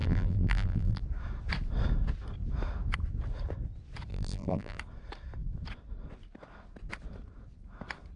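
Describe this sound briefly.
Footsteps crunching and trekking pole tips striking on a slushy snowfield, in many short irregular strokes over a low rumble.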